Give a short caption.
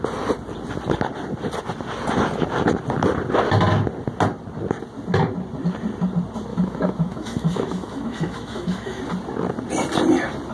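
Hands working shampoo into a wet cat's fur in a bathtub: irregular soft rubbing and squishing, with a few brief vocal sounds in between.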